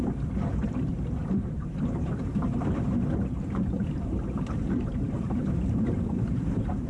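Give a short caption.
Water rushing and slapping against the timber hull of a Heron sailing dinghy under way, heard muffled from inside a bucket in the boat.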